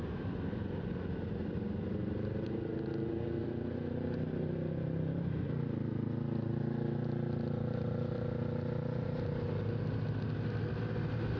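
Motor scooter engine running while riding along a road, with wind and road noise. The engine note dips about three and a half to four and a half seconds in and then rises again as it picks up speed.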